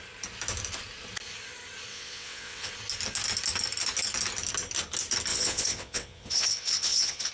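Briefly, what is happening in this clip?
Plastic balls clicking and rattling along the tracks of a K'nex ball machine, in bursts of rapid clatter that come and go, with a couple of quieter gaps. A steady faint hum runs underneath.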